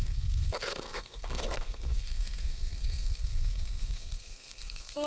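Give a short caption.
Kitchen knife dicing a yellow bell pepper on a plastic cutting board.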